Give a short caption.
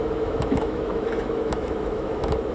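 Car driving slowly, heard from inside through a dashcam: a steady engine and road hum with scattered clicks and knocks from the road surface and cabin.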